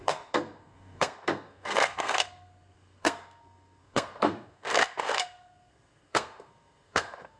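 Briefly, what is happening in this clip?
Nerf N-Strike Elite Rough Cut 2x4, a pump-action spring blaster, being pumped and fired over and over in single-fire mode: a quick run of sharp clicks and pops, often in pairs, some with a short ringing tone after them.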